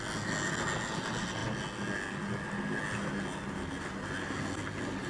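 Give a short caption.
OO gauge model steam locomotive and its milk tank wagons running along the track.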